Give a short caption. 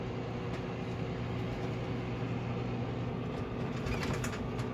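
Volvo B9R coach's rear-mounted 9.4-litre six-cylinder diesel engine droning at cruising speed, heard from inside the passenger cabin with steady tyre and road noise.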